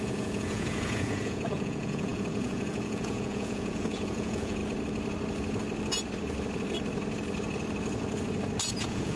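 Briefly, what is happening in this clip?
Belt-driven workshop air compressor running steadily with a low, even hum, with a couple of sharp clicks from tools on the wheel rim.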